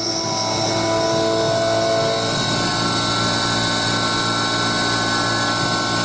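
CNC mill spindle, driven by an old brushless DC motor, running while an end mill cuts 6061 aluminium under a coolant mist spray. It makes a steady whine of several tones over a hiss, and some of the tones drop out partway through.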